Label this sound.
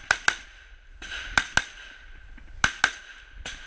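rifle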